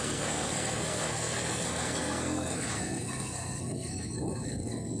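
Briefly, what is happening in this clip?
Motorcycle engine running as the bike rides along a road, loud and steady.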